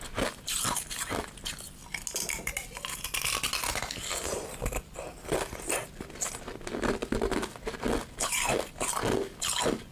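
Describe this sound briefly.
Thin ice being bitten and chewed: a dense, irregular run of sharp crunches and crackles.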